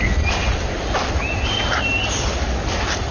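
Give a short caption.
Wild birds calling at a forest edge.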